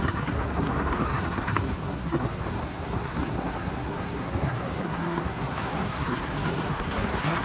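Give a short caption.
Wind buffeting the microphone and water rushing past the hull of a fishing boat running at speed, with the steady drone of its Mercury outboard motor underneath.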